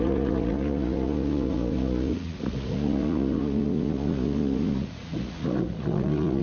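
Can-Am Renegade XMR 1000 ATV's V-twin engine, through slip-on mufflers, revved hard in three long bursts with short drops between. Its spinning 32-inch mud tires churn and throw mud, the sign of a machine stuck in a mud hole too deep for those tires.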